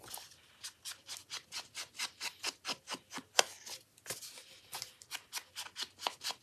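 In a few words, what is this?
scissors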